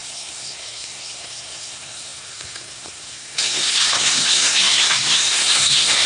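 Pork dumplings pan-frying in oil in a skillet: a soft sizzle, then from about three and a half seconds in a much louder sizzling with dense crackling.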